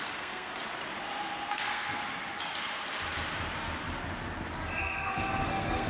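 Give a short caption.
Ice hockey game sound in an indoor rink.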